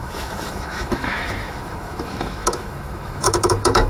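The clip of a Vaillant ecoTEC Pro's flow NTC sensor being pulled off its copper flow pipe: a single click, then a quick run of sharp clicks and rattles near the end as it comes away.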